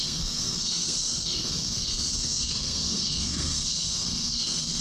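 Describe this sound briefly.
Evening insect chorus.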